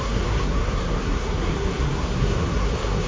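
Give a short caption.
A large engine idling steadily: an even low rumble with a constant hum over it.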